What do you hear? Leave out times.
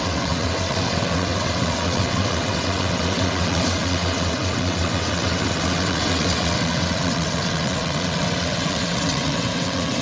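Crawler rice combine harvester running steadily as it cuts through a ripe paddy: a constant engine hum under the machinery noise.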